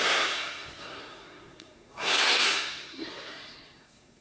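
Heavy breathing of a bodybuilder straining to hold a pose: two forceful exhalations, one at the start and a louder one about two seconds in.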